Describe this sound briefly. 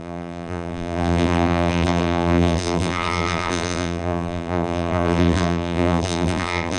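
Metal-forming press with a single die running: repeated metallic clinks and clanks of steel parts being formed and dropping out, coming in waves with short lulls, over a steady machine hum.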